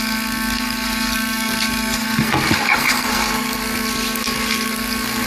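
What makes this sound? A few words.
inspection camera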